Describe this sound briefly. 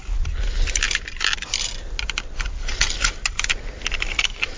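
Ice-fishing tip-up being set up by hand: its folding arms, flag and spool clicking, clattering and rattling in repeated short bursts, over a steady low rumble.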